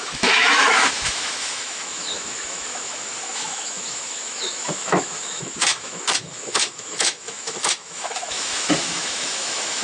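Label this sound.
brad nailer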